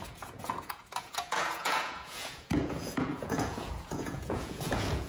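A wooden stir stick scraping and tapping in a thin aluminium foil tray while mixing two-part epoxy, with irregular handling noise and a few sharper knocks about one and a half and two and a half seconds in.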